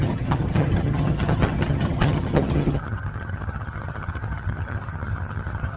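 Objects on a desk rattling and knocking as a room shakes in an earthquake, over a low rumble. About two and a half seconds in this cuts off to a quieter, steady noise with a faint steady tone.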